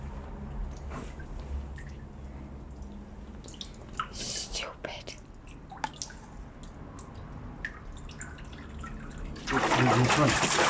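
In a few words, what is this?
water splashing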